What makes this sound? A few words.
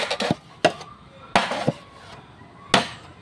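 chopping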